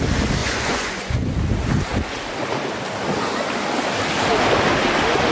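Wind buffeting the microphone over small Baltic Sea waves washing onto a sandy beach. The gusts drop off about two seconds in, leaving the steady hiss of the surf.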